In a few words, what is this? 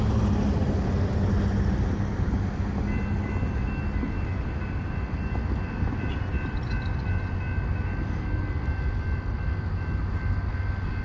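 crossing bell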